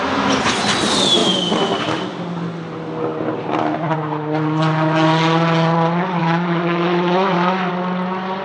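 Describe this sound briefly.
Turbocharged 1.6-litre four-cylinder engines of Volvo S60 Polestar TC1 race cars accelerating hard and passing by, the engine note rising through each gear with sharp upshifts.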